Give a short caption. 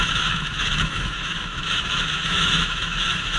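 Wind blast rushing over a helmet-mounted action camera on a moving Bajaj Pulsar RS200 motorcycle, a steady loud noise with the bike's single-cylinder engine running beneath it.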